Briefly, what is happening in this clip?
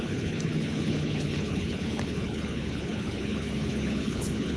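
Interior of a LiAZ 5292.67 city bus under way.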